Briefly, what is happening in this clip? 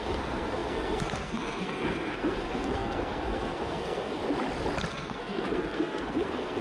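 Shallow mountain river running fast over rocks close by, a steady rush of water.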